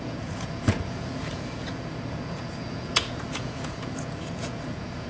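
Plastic clips of a laptop display housing snapping loose as the bezel and lid are prised apart by hand: two sharp snaps about two seconds apart, then a run of lighter clicks, over a steady background hum.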